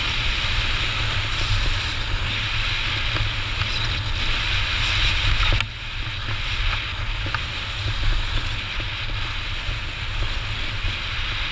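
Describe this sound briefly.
Wind buffeting the microphone during a fast run down a steep ski slope, over a steady hiss of edges scraping on packed snow.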